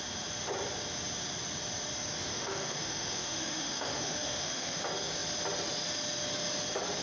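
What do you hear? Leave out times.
Film slitting and rewinding machine running: a steady high hiss from the film web and rollers.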